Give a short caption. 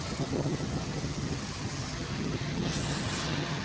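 Howick Falls, a tall waterfall plunging into its pool: a steady rush of falling water, with wind buffeting the microphone in uneven gusts.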